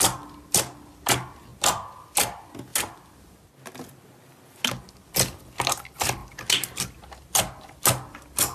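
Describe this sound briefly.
Hands pressing and squeezing slime.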